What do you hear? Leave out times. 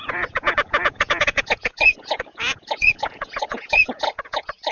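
A mixed chorus of Eurasian teal and northern shoveler calls.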